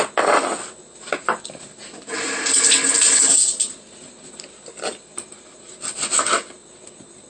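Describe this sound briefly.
Kitchen knife slicing tomatoes on a wooden cutting board: irregular knocks of the blade against the board.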